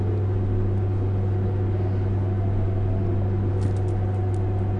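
Steady low electrical hum with a few faint higher tones above it, and a few soft clicks a little before the end.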